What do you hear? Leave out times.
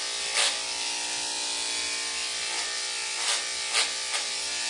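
Electric dog-grooming clippers fitted with a #7 skip-tooth blade, running steadily while cutting through damp fur, with scattered short clicks.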